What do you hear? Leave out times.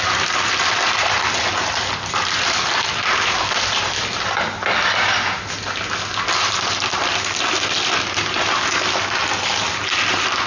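A plastic ziplock bag holding a milk mixture being handled and squeezed, crinkling and rustling as a steady run of small crackles.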